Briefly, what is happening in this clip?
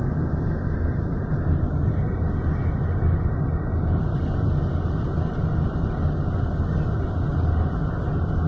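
Steady low rumble of a car driving at freeway speed, heard from inside the cabin: road and engine noise with no change.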